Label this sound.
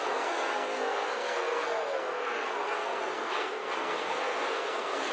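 race car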